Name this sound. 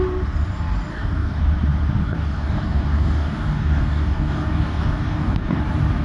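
train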